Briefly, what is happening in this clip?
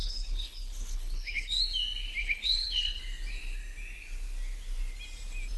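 Several small birds chirping and twittering, short high calls overlapping one another almost without pause, over a steady low hum.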